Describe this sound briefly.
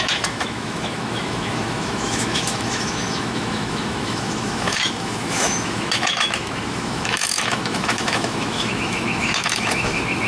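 Hand socket ratchet clicking as transmission cooler-line fittings are screwed into a new radiator, with scattered sharp metal clinks of the tool and fittings.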